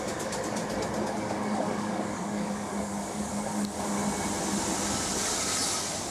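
South West Trains Class 455 electric multiple unit running close past on the rails, with a steady hum and wheel rumble. There is a sharp click about three and a half seconds in, then a hiss rises.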